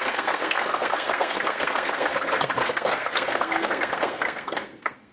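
Audience applauding, a dense patter of many hands that dies away about five seconds in.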